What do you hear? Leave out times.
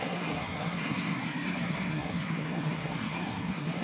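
Boeing F/A-18 Super Hornet jets taxiing at low power, their twin General Electric F414 turbofans giving a steady high whine over a low rumble. The sound swells somewhat as the jets roll past.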